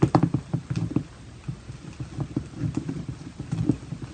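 Spoon stirring glue slime in a plastic bowl, with quick, irregular taps and clicks of the spoon against the bowl. The mixture is clumping up as the laundry detergent activates it.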